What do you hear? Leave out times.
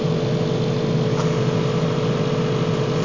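Steady background hum and hiss with a faint constant tone, the recording's room and microphone noise between spoken lines.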